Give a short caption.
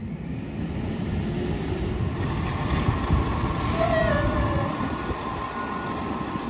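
Autocar ACX side-loader garbage truck rolling up and standing with its engine running, a steady whine over it and scattered knocks and clunks.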